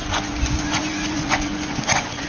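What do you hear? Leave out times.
Hoofbeats of an Oldenburg gelding trotting on sand arena footing.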